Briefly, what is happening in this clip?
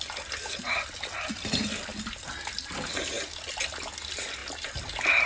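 Close-up eating sounds: a person biting into and chewing chunks of saucy braised meat taken from a wok with chopsticks, in short, irregular bursts.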